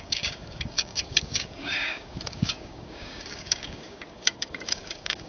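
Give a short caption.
Irregular crisp clicks and rustles from an ice angler handling a short ice-fishing rod and line at the hole while playing a fish, with the rubbing of stiff winter clothing. They come in scattered clusters with quieter gaps between.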